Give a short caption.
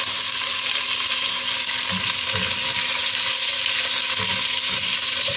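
Garlic cloves and whole spices frying in hot olive oil in a pot.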